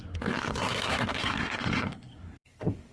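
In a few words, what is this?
crushing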